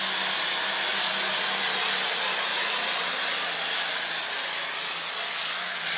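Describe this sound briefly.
Pulling tractor's engine running flat out as it drags a weight-transfer sled down the track: loud and steady with a strong hiss, its pitch slowly falling.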